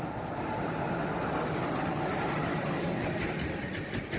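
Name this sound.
train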